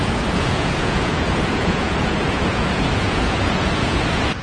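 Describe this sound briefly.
Water pouring down a dam's concrete spillway and churning into the river below: a steady, loud rushing.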